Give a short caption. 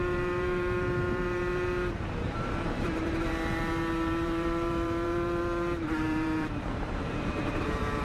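Kawasaki Ninja motorcycle with an Aitech aftermarket exhaust, ridden hard at high, steady revs.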